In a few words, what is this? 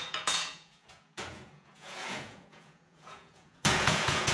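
hammer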